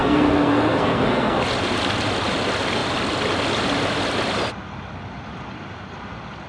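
Steady outdoor background noise, an even rushing hiss with no distinct events. It changes abruptly about one and a half seconds in, and drops suddenly to a quieter hiss about four and a half seconds in.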